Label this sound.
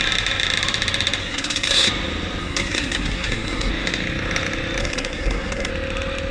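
motorcycle engine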